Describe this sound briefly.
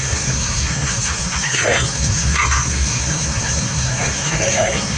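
Freight train of covered hopper cars rolling slowly past: a steady low rumble of wheels on rail.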